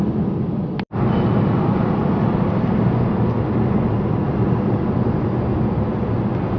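Steady road and engine noise inside a car cruising on a two-lane road, a low even rumble. It cuts out for an instant about a second in.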